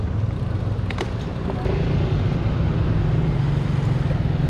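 A motor vehicle's engine running close by, a steady low hum that rises a little in pitch about two seconds in, over wind and road rumble from riding. A single sharp click just after a second in.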